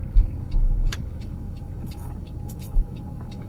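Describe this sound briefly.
Low rumble of a car on the road.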